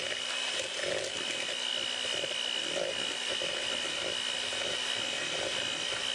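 Electric hand mixer running steadily at speed, its beaters whipping thick cream cheese batter in a bowl; the motor holds one steady high whine.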